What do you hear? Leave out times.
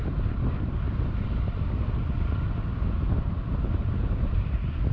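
Wind buffeting the microphone of a handlebar-mounted camera on a moving mountain bike: a loud, steady, deep rumble.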